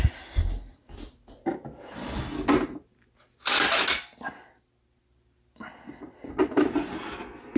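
Scattered handling sounds of someone moving about a kitchen: rustles and knocks, a sharp click, and a short loud clatter about three and a half seconds in, likely a drawer being opened while fetching a knife to open a box.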